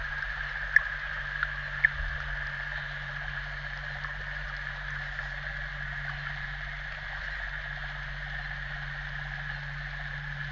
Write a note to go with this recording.
hydrophone underwater recording. the tourist boat approaching...